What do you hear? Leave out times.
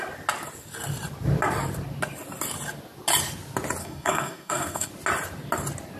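Steel spoon scraping and tapping against a white ceramic bowl and mug while flour is spooned into the mug, giving repeated sharp clinks at an uneven pace with soft scraping between them.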